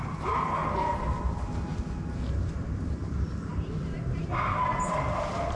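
A dog whining faintly in two drawn-out calls, one about half a second in and another near the end.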